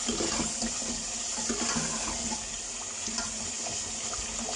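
A metal ladle stirring a wet chicken-and-yogurt masala in an aluminium pot on a gas burner: a steady hiss from the cooking pot and flame, with a few light knocks and scrapes of the ladle against the pot.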